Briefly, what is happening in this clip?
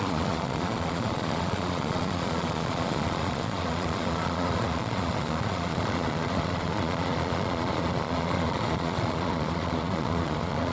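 Surf breaking and washing onto the beach in a steady rush, with a low engine drone from the fishing boats coming in offshore.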